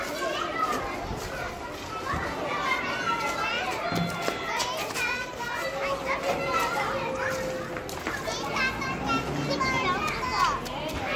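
Many children's voices shouting and calling out over one another at play, with no single voice standing out.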